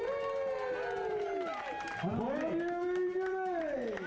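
A man's voice over a public-address system calling out in two long, drawn-out shouts, each rising and then falling in pitch.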